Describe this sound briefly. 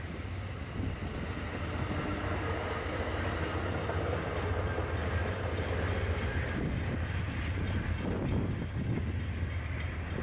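Amtrak diesel passenger train passing through a station without stopping.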